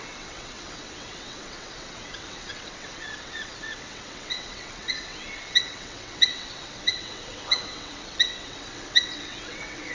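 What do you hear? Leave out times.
Several songbirds singing in woodland at dusk, with phrases made of quick runs of short repeated whistled notes, over a faint steady outdoor background.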